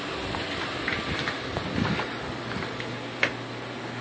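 Steady outdoor background noise with light wind on the microphone, and a faint knock about three and a half seconds in.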